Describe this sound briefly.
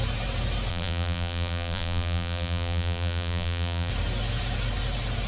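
A steady low hum with a constant hiss, like a machine running.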